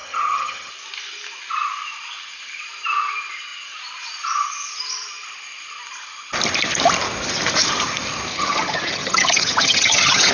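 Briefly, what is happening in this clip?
Outdoor ambience.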